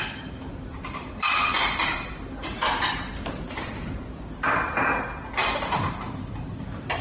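Dishes clinking and knocking as a bowl is fetched: about a dozen separate sharp clatters of crockery and cutlery, spread unevenly over several seconds.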